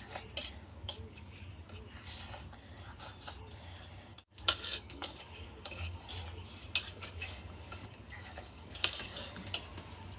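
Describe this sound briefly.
Metal fork clinking and scraping on a stainless steel plate as noodles are scooped up: scattered sharp clicks over a steady low hum.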